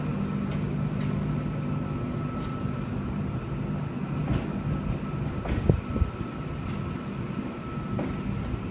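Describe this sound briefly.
V-set double-deck electric train rolling slowly into the platform: a steady low hum with a thin steady whine above it, and a few sharp clicks and knocks.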